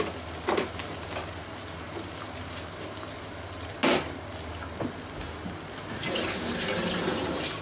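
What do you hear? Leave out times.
Metal spoon clinking and scraping against a nonstick pan while stirring spareribs and vegetables simmering in broth: scattered sharp knocks.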